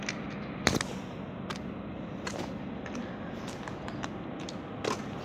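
Boot footsteps crunching on a railway platform strewn with de-icing granules, a short gritty crunch roughly every second, the sharpest about a second in, over a steady background hiss.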